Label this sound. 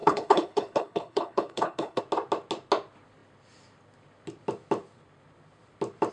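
hammer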